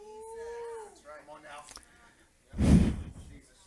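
A faint, drawn-out hum of a voice in the first second, then a short breathy puff of noise on a handheld microphone about three seconds in.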